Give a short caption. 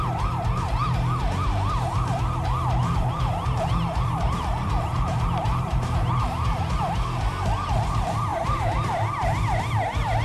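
Emergency vehicle siren in yelp mode.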